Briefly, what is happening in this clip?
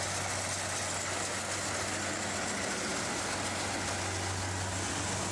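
Kubota rice combine harvester running steadily while harvesting: a deep diesel engine hum under the wide, even whir of its cutting and threshing machinery.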